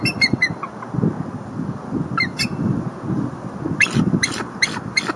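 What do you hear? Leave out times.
Bald eagle giving short runs of high, piping chitter calls.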